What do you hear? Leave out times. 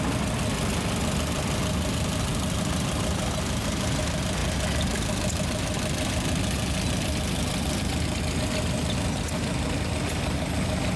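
An engine running steadily and loudly at an even speed, with no change in its beat.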